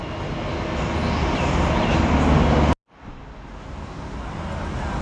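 Steady background rumble and hiss that swells in level, breaks off abruptly about three seconds in, then starts again quieter and swells once more.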